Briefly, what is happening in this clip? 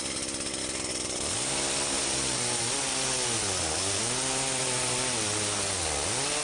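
Gas chainsaw cutting through a log.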